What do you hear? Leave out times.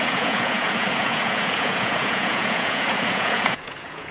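Small waterfall spilling over a rock ledge into a creek: a steady rush of falling water.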